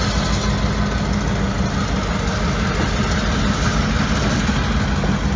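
EMD GP38-2 locomotive's 16-cylinder two-stroke diesel running steadily as the locomotive rolls slowly past.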